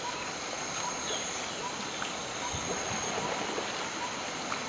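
Steady ambience of a forest clearing: a continuous high-pitched drone over a soft hiss, with a short note repeating a little more than once a second.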